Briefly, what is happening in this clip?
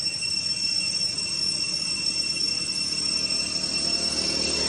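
Steady outdoor background drone.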